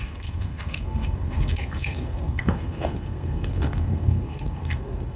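Hands working at the top of a cardboard product box: irregular crackles, scrapes and clicks of cardboard flaps and packaging being handled, with a sharper click about one and a half seconds in.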